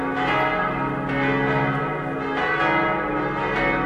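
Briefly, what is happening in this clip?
Church bells swinging and ringing together in a continuous peal, their strokes overlapping densely. The peal's five bells are tuned to D-flat, E-flat, G-flat, A-flat and B-flat.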